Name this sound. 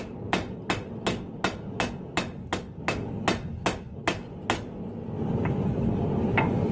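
hammer on anvil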